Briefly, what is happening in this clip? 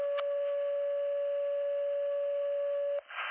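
Fire dispatch radio over a scanner: a burst of static.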